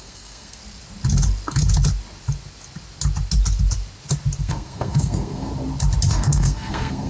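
Typing on a computer keyboard: irregular runs of quick keystrokes, starting about a second in.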